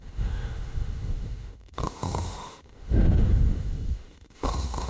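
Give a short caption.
Snoring performed by a person's voice for a sleeping character.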